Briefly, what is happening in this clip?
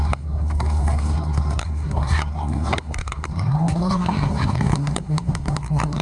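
Vehicle engine idling low.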